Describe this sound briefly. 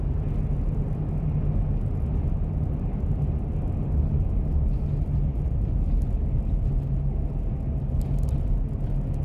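Car engine and tyre noise heard from inside the cabin while driving, a steady low rumble.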